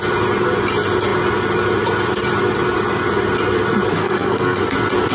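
Electric mixer running steadily, beating egg whites to stiff meringue, with light irregular clicks of a wire whisk against a glass bowl as a custard base is whisked by hand.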